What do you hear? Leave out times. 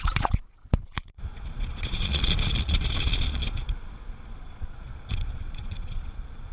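Irregular sloshing and gurgling water with sharp knocks.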